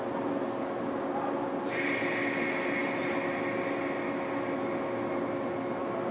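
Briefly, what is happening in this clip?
JR West KuMoYa 443 series two-car electric inspection train moving slowly, its running gear and electrical equipment giving a steady low hum.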